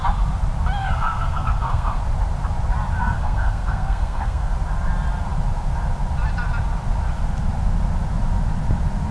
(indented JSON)
{
  "title": "Moorlinse, Berlin Buch - near the pond, ambience",
  "date": "2020-12-24 02:19:00",
  "description": "02:19 Moorlinse, Berlin Buch",
  "latitude": "52.64",
  "longitude": "13.49",
  "altitude": "50",
  "timezone": "Europe/Berlin"
}